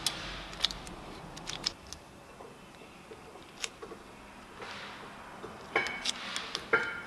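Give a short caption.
Light metallic clicks and rattles of new rear brake pads and their steel spring clips being worked into a 2016 Honda Pilot's caliper bracket by hand, with soft rustling of nitrile gloves.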